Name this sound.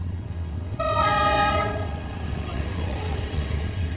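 train horn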